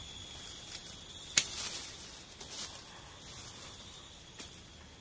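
Leafy branches of a dug-up serut shrub being pruned by hand: a sharp snap a little under one and a half seconds in, then fainter snaps and leaf rustling. A steady high insect drone goes on underneath.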